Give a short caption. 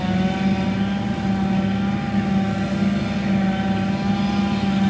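John Deere self-propelled forage harvester chopping and blowing haylage, running steadily under load alongside a diesel truck: a constant low engine drone with a high whine over it that dips and wavers slightly in pitch.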